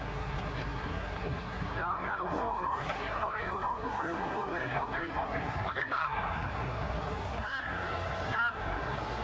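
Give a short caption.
Large racecourse crowd noise swelling as the trotters set off.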